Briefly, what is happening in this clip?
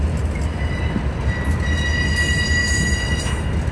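Norfolk Southern diesel locomotives pulling an intermodal train slowly past: a steady low rumble that grows gradually louder as the train comes closer.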